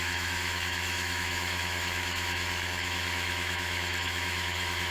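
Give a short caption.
RAF 2000 GTX SE gyroplane's engine and pusher propeller running, heard from the cockpit.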